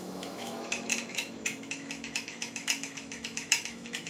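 Hand ratchet clicking in quick irregular runs as the mounting screws of a fish finder mount are tightened.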